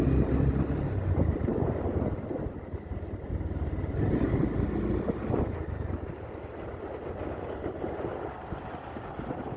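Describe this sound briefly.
Motorcycle engine running under way on an unpaved dirt road, heard from the rider's own bike.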